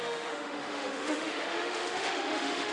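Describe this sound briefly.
Several late model stock car V8 engines racing around a short oval track, their pitch rising and falling over and over as the cars lift into the turns and accelerate down the straights. The sound stays at a steady loudness throughout.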